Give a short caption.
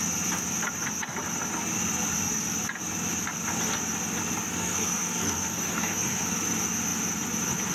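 Cat 320D long-reach excavator's diesel engine running steadily under work, with a steady high-pitched whine over it and a few short knocks.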